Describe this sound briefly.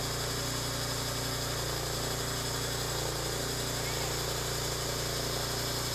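Norwood LM29 portable band sawmill's engine running steadily at a constant speed, driving the band blade, with no change in pitch or level.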